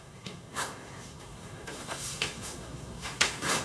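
Trainers tapping and scuffing on an exercise mat as the feet tap out and back in during a glute bridge: a handful of short soft strokes, some in pairs, about a second apart.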